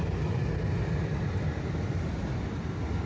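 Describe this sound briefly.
A freight train hauled by a Lokomotion EU43 electric locomotive passes close by.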